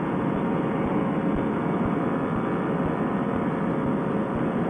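Paramotor trike's Fresh Breeze Monster engine and propeller running steadily at high power during the takeoff roll, an even mechanical drone.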